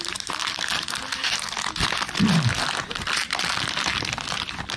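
Plastic wrapper of a trading-card pack crinkling and crackling as it is torn open, the cards rustling in the hands.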